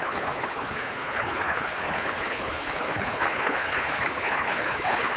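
Waterfall pouring onto rocks: a steady, even rush of falling water.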